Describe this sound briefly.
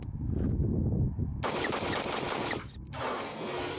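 Bushmaster MOE AR-15 in 5.56 being fired rapidly, semi-automatic shots in quick succession.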